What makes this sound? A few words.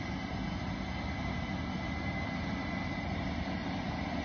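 tractor engine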